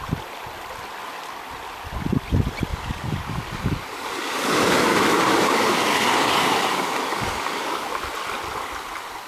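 Small waves washing up a sandy beach. One wave swells up about halfway through, breaks and runs up the sand, then fades. A few short low gusts of wind hit the microphone in the first half.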